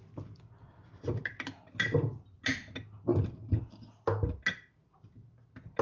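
A string of sharp knocks and clinks as a glass water-filter pitcher and its lid are handled in a stainless-steel sink. Near the end the kitchen tap is turned on and water starts running.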